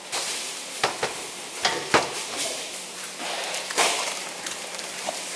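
Plastic-wrapped blocks of pork being handled and packed into a cardboard box: plastic crinkling, with a handful of sharp knocks as the blocks and box are set down.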